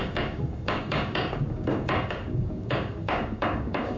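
Kitchen knife chopping a green chili on a wooden cutting board: a series of sharp knocks as the blade strikes the board, roughly three a second in uneven runs.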